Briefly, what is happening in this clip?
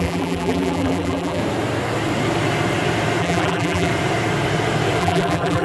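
Steady low hum of a powered-up fiber laser cutting machine's equipment and water chiller, idling rather than cutting.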